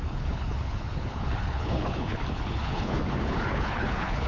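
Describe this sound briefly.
Wind buffeting the microphone in a steady low rumble over the wash of surf breaking on a sandy shore.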